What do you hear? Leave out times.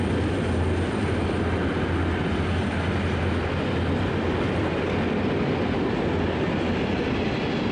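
Freight wagons rolling past on the rails: a steady loud rumble of wheels with clickety-clack over the rail joints. Underneath.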